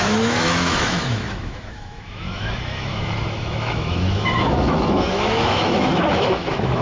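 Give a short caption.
Four-wheel-drive engine revving under load.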